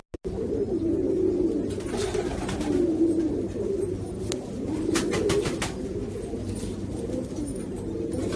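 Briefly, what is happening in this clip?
Domestic pigeons cooing, several birds' coos overlapping in a continuous rising-and-falling run, with a few short clicks.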